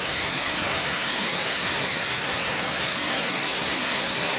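A steady, even background hiss with no distinct events.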